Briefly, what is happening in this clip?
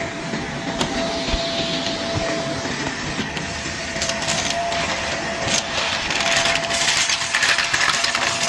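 Shark Navigator upright vacuum running with a steady whine, crackling and clicking as crumbs and bits of debris are sucked up off the carpet.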